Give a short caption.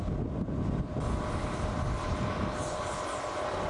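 Wind rumbling and buffeting on the microphone.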